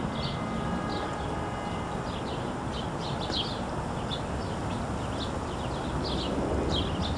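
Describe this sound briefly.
Small birds chirping, short high notes repeated all through, over a steady low background hum.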